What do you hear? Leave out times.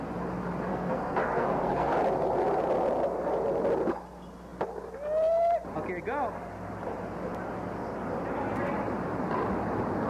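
Skateboard wheels rolling on pavement, picked up by an old camcorder microphone over a steady low electrical hum, with several sharp clacks where the sound suddenly drops or changes.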